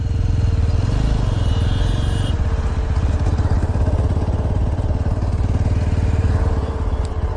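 Yezdi Scrambler's single-cylinder engine running as the motorcycle rides along the road, its exhaust giving a steady, fast pulsing rumble.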